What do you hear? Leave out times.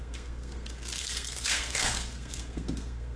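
Trading cards handled and sorted by hand: a run of brisk, irregular rustles and slides as cards are drawn from a stack and dropped onto piles on a padded mat, some strokes louder than others.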